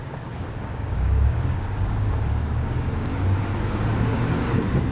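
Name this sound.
road traffic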